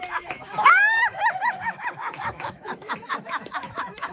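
A small group laughing hard, led by a high-pitched laugh of quick rising-and-falling 'ha' pulses that peaks about a second in, then runs on as rapid chuckling.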